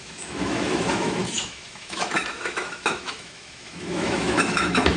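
Kitchen utensil drawer sliding on its runners twice, with metal utensils clinking and rattling in between as a wire whisk is taken out. A sharp knock sounds just as it starts.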